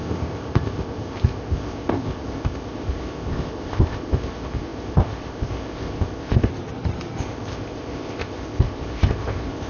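Hand-kneading soft, still-tacky flour tortilla dough on a countertop: irregular soft thumps and knocks as the dough is pressed down, folded and turned, the loudest a little before the end.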